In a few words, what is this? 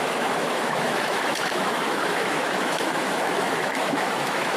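stream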